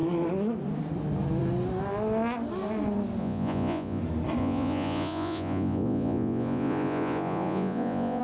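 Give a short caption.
Super GT GT500 race cars, a Nissan GT-R and a Lexus SC430, drifting with their V8 engines revving up and down over and over and their tyres squealing.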